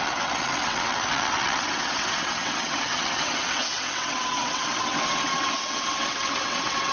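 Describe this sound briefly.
DaDee Scorpion automated side-loader garbage truck running at low speed, its engine noise overlaid by a steady high-pitched whine.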